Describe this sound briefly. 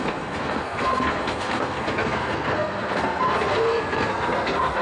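Amusement-park ride train heard from on board, running along its track. The carriage wheels clatter steadily over the rail joints, with a few brief high wheel squeals.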